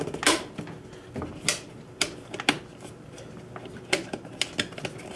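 Irregular sharp plastic clicks and knocks from hand-handling a BMW S1000RR airbox and its air filter: the clip at one end is worked and the filter frame is pressed down into its seat.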